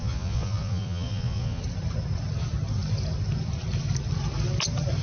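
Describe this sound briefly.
Outdoor background noise.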